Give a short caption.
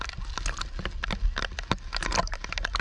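Water splashing and crackling against a camera held at the sea surface, a dense run of sharp clicks and crackles.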